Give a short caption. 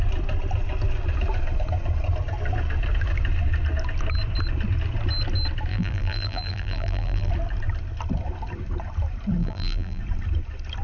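Underwater ambience heard through a camera housing mounted on a speargun: a steady low rumble of water against the housing, with small clicks and bubbles.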